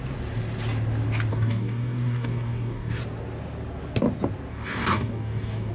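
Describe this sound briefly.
Kitchen handling sounds.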